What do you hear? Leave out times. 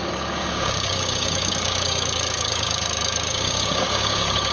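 Eicher 551 tractor's diesel engine running hard under load as its mud-caked rear wheel churns in deep paddy mud, trying to climb out.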